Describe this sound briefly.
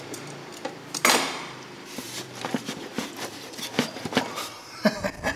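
Metal hand tools clicking and clinking as bolts are worked loose on the clutch cover of a Polaris Trail Boss 250 ATV, in scattered sharp taps.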